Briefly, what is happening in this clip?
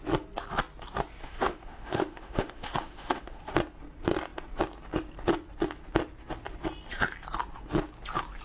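Close-miked crunching and chewing of soft, frosty foam ice: a steady run of rapid crisp crunches as it is chewed.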